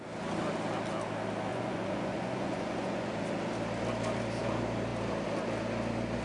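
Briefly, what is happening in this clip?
Supercar engines: revs rise and fall a few times.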